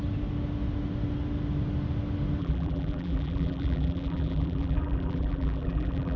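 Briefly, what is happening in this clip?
Steady, loud background rumble and hiss with a constant low hum, like outdoor traffic noise.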